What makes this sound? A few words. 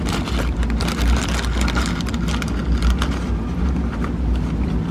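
plastic wrapper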